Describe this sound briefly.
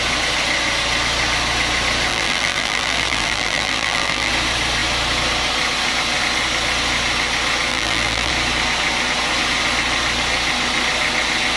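Locally built band sawmill running and sawing through a large log, a steady loud machine noise with a high whine.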